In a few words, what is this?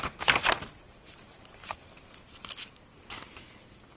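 pencil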